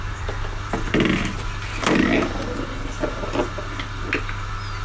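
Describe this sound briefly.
Marbles being launched and played on a homemade cardboard Corinth game (Japanese smartball board): irregular knocks and clicks as they strike the paper-straw pins and the cardboard walls and drop into the scoring slots, with the launcher being pulled and released.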